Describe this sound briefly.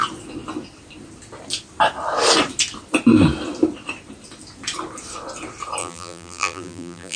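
Close-miked mouth sounds of eating a soft, gelatinous food by hand: irregular wet chewing, sucking and lip-smacking, in scattered clusters of clicks and slurps.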